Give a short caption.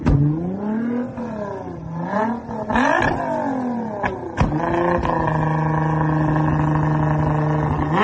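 Nissan GT-R R35 twin-turbo V6 being revved while parked.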